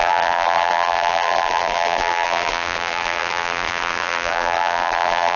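Studio audience applauding and cheering.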